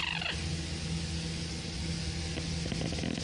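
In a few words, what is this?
parakeet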